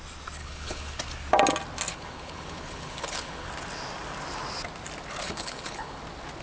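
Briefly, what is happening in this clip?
Scattered knocks and clatters of 2x4 lumber and tools being handled and set down on asphalt.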